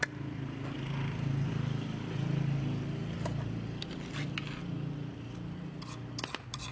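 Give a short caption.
A metal spoon clinks and knocks against a cooking pot as the food in it is stirred.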